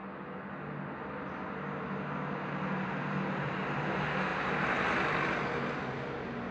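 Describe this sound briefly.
A passing vehicle.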